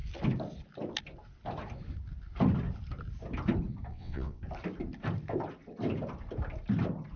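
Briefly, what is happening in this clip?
Small waves slapping against a jon boat's hull in a string of irregular hollow knocks, over a deep rumble of wind on the microphone.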